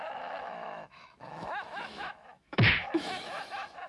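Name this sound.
thump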